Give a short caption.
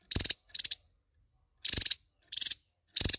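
Javan tesia calling.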